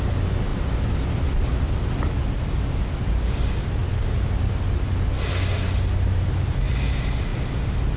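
A woman sniffling: three short, hissy breaths through the nose, about three, five and a half and six and a half seconds in, over a steady low hum.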